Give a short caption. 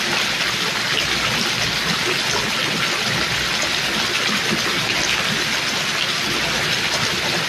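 Water-wall fountain: a thin sheet of water running down a stone wall and splashing into a shallow pool, a steady, even splashing with no pauses.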